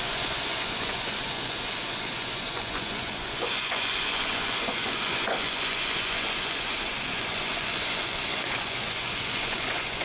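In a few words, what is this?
sizzling food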